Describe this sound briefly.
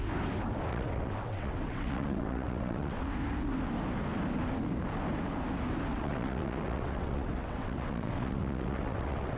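Loud, steady wind rush buffeting the camera microphone in skydiving freefall.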